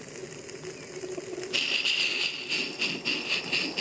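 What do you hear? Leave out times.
Live-steam 1:20.3-scale model of a Rio Grande K-36 steam locomotive chuffing as it runs, with rhythmic exhaust beats and steam hiss. The beats fade for a while, leaving a steady hum.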